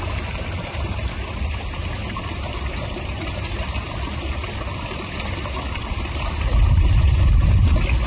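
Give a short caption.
Water trickling and splashing steadily into a garden koi pond from a small rock waterfall.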